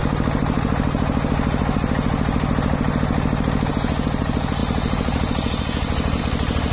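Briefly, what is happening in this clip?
Homemade belt-driven circular saw rig ripping a jackfruit log lengthwise.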